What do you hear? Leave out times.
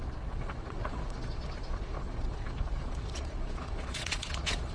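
Fresh leafy vegetables rustling and crackling as they are handled over a soup pot.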